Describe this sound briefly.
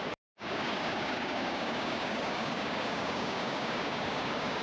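Steady rushing of ocean surf breaking on the beach, mixed with wind.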